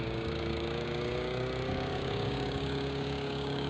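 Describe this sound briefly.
Petrol walk-behind lawn mower's small single-cylinder engine running steadily while cutting grass.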